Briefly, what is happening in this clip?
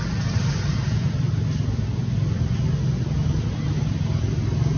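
Steady low droning rumble with an even hiss over it, unbroken throughout, like a motor or distant traffic.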